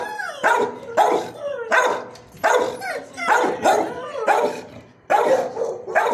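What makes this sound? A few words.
dog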